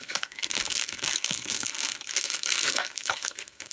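Thin clear plastic packaging crinkling and crackling irregularly as hands handle and squeeze bagged squishy toys.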